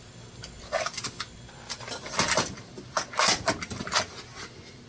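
Handling noise on a workbench: a clear plastic parts box being picked up and moved, with light rustling and a scatter of small clicks and knocks, the sharpest about three and a half seconds in.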